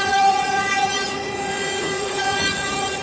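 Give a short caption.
CNC router spindle running with a steady high whine as it trims a plastic suitcase shell.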